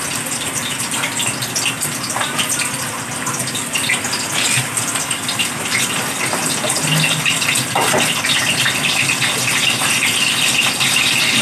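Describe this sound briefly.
Water running steadily from a garden hose.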